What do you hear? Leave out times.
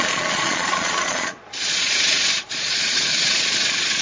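A turning tool cutting into a wooden vase blank spinning on a wood lathe: a continuous scraping hiss as shavings are peeled off, broken by about a dozen short breaks in the cutting.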